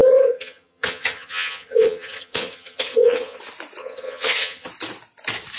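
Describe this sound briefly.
A zippered fabric bag being handled and opened: irregular rustling of the fabric and quick clicks from the zipper and its fittings.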